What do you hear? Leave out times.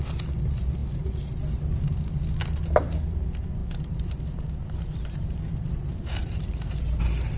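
Food-preparation handling sounds: scattered sharp clinks of a metal spoon and utensils against clay and steel dishes, and soft rubbing as hands work spice paste into a raw lamb leg in a steel tray.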